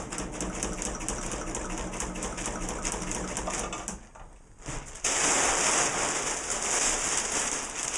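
Sewing machine running, its needle stitching rapidly through the layered kite fabric with an even clicking over a steady motor hum, stopping about four seconds in. After a brief pause comes a steady hiss of the kite fabric rustling as it is handled and shifted.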